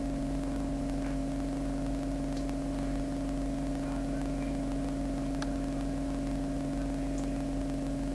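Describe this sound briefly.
Steady electrical hum, a constant low drone that does not change, with a few faint ticks scattered through it.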